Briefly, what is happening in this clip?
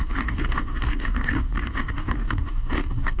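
Pickup truck driving on a gravel dirt road, heard from inside the cab: a steady low rumble of tyres and engine with constant small clicks and rattles from stones and the cab.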